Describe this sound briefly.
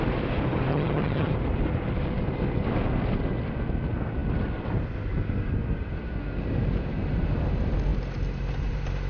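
Wind buffeting the microphone over a 2007 Yamaha R6's inline-four engine as the bike is ridden.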